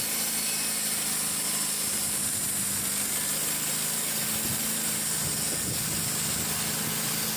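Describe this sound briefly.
Wood-Mizer LT35 bandsaw sawmill cutting through a log: the engine runs under load, its pitch drifting, under a loud steady hiss from the band blade in the cut.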